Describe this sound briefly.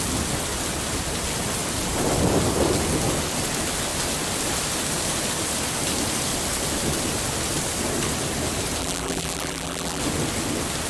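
Heavy rain falling in a steady hiss, with thunder rumbling low underneath.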